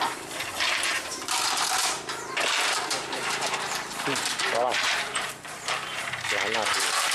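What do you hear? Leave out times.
Steel hoist chains rattling and clinking in a long run of metallic clanks as a chain hoist is hauled and the chains knock against a steel lifting frame.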